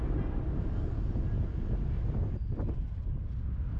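Wind buffeting the microphone as a steady low rumble over outdoor background noise, the higher hiss thinning slightly a little past halfway.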